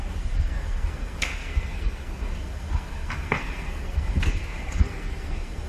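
A badminton rally: rackets hitting a shuttlecock with five or six sharp cracks at irregular intervals of one to two seconds, over a low steady rumble.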